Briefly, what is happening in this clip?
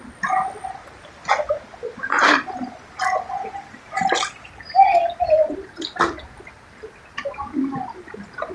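Shallow stream trickling and gurgling over rocks, with scattered sharp clacks of loose stones underfoot.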